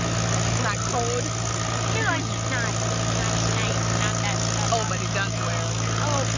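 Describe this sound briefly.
Tractor engines idling steadily: an even low hum with no revving, and indistinct voices in the background.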